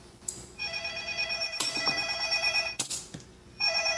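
Telephone ringing with a warbling ring: one long ring of about two seconds, then another starting near the end, with a few sharp clicks in between.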